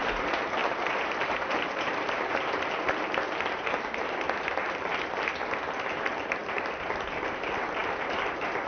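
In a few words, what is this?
applause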